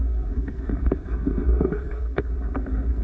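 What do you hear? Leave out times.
Steady, muffled rumble of wind and movement on a camera travelling along a dirt trail, with a few light knocks.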